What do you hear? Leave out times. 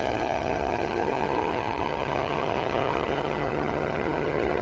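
Metro train pulling out of an underground station: a rumble under an electric motor whine that rises steadily in pitch as the train gathers speed.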